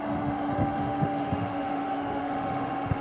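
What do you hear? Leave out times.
Sur-Ron electric dirt bike riding on pavement.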